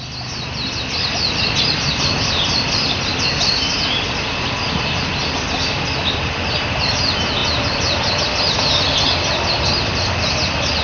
TaoMi Li., 桃米生態村 Puli Township - Early morning
Early morning, Bird calls, Frogs sound, Sound of insects
Zoom H2n MS+XY